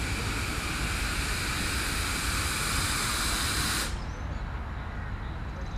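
Small steam locomotive hissing loudly as it releases steam while moving off. The hiss cuts off abruptly about three and a half seconds in, leaving a low rumble.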